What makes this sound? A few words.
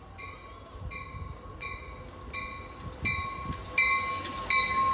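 train bell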